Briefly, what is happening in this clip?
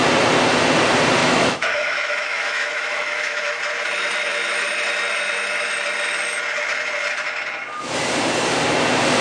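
CNC lathe thread-milling a 1-1/8-24 external thread on a brass hub with a 14-flute shell mill at 4000 rpm.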